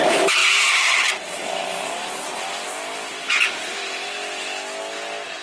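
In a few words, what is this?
drag car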